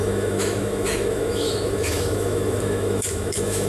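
Steady electric hum of an industrial sewing machine's motor running idle, with a few light clicks and rustles of fabric being handled.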